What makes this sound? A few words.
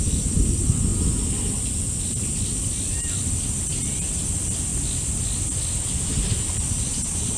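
insects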